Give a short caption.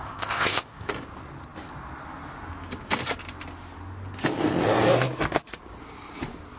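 Handling noises of plastic car-interior trim: clicks and knocks as an under-seat storage tray is pulled open.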